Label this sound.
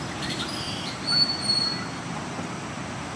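bird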